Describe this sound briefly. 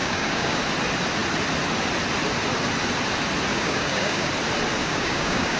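Steady rush of a low waterfall and the whitewater rapids churning below it.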